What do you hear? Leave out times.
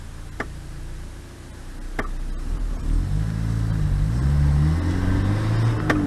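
Car engine idling quietly with a few sharp clicks.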